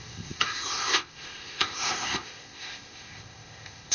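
A hand file rasping across the edge of a brass pommel clamped in a vise, cutting a bevel into the metal: two strokes, one about a second in and one about two seconds in.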